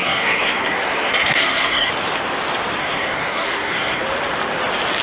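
Steady hiss of a trail camera's microphone, with faint high chirps and short whistled notes over it, and a brief burst of sharp clicks about a second in.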